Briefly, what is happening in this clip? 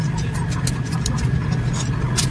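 Diamond painting drill pen pressing small square resin drills onto the sticky canvas.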